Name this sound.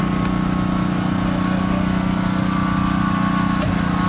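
car engine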